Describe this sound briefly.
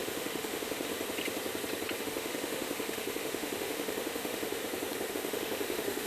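Steady mid-pitched mechanical hum with a fast, even flutter, with a few light metallic clicks scattered through as the steering column shaft and its nut are worked back into place by hand.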